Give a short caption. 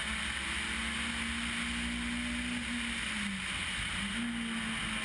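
Race car's engine heard from on board, pulling hard with revs climbing and dropping sharply at each upshift, several times over.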